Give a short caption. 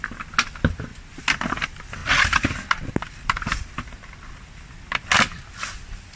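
Plastic off-road recovery traction boards clattering as they are pulled apart and handled: an irregular string of sharp clicks and knocks.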